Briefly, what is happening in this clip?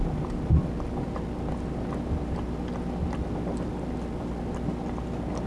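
Java macaque chewing a mouthful of pot roast, her cheek pouches packed full: faint small clicks and smacks, over a low steady hum.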